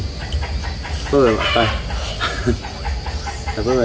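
Chickens clucking, with a few short calls about one and a half seconds in.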